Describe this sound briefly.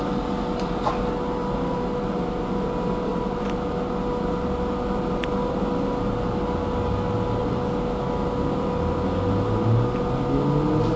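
Irisbus Cristalis ETB12 trolleybus standing with its electrical equipment giving a steady hum and whine, broken by a few short clicks and knocks.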